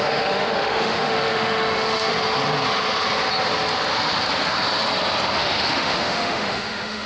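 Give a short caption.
A distant engine drone with a low steady hum.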